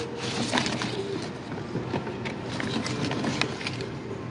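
Cardboard boxes and plastic toy packaging being handled: scattered light clicks, taps and rustling as a box is opened and its contents are moved about.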